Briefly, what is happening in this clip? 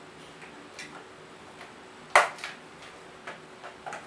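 Small screwdriver driving screws into a plastic telephone casing: scattered light ticks and clicks.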